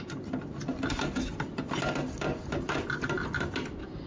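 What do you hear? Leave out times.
A hand screwdriver backing a screw out of the Synology DS1621+'s metal chassis, heard as irregular light clicks and taps.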